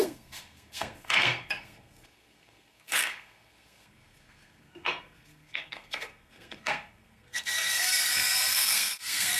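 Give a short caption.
Wooden pieces knocking and clattering as they are handled and set down, in sharp separate knocks.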